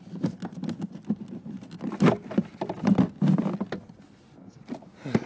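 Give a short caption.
Irregular plastic clicks, knocks and rustling as a cabin pollen filter is pushed and worked into its plastic housing under a Honda Civic Aerodeck's dashboard.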